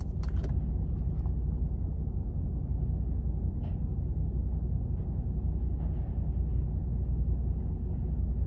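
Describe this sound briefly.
Car engine idling, a steady low rumble heard from inside the cabin.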